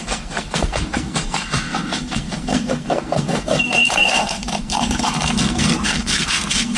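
Footsteps crunching through snow and dry grass in a quick, even rhythm of several steps a second.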